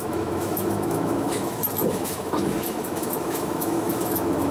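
Cabin sound of a 2015 Hino Blue Ribbon II (QPG-KV234N3) non-step city bus on the move: the diesel engine runs with a steady low drone, with many light clicks and rattles from the interior over it.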